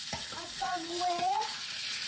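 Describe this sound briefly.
Sirloin steak sizzling as it sears in a small metal camping pot.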